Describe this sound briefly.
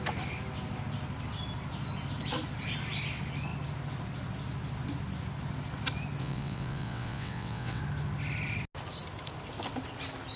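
Steady high-pitched insect drone.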